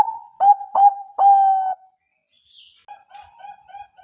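Zebra dove (Bangkok-strain perkutut) cooing: four loud, clear notes in the first two seconds, the last one held longer, then after a short pause a faint, quick run of short cooing notes, about six a second.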